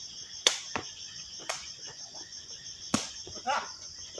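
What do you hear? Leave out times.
Sepak takraw ball struck by players' feet.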